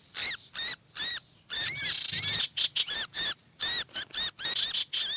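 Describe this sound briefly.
Bird-lure (pikat) recording for small birds: a mix of the sirtu's harsh chattering, a sunbird's busy calls and a black-naped monarch's calls as if it were caught and pinned (kejepit). It is a dense run of rapid high chirps and trills.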